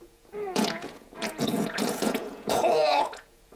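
A man sobbing in short, choking bursts with gasping breaths between them, growing louder near the end.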